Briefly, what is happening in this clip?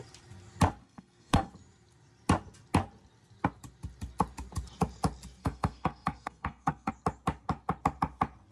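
Heavy cleaver chopping food on a thick wooden chopping block: two long runs of quick, even knocks.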